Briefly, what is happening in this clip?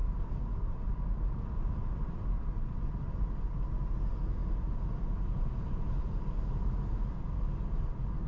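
Car cruising along a highway, heard from inside the cabin: a steady low road-and-engine rumble with a faint constant whine.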